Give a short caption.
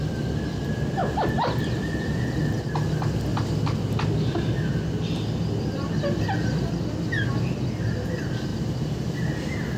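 Scattered short bird chirps and a few sharp clicks over a low steady background hum.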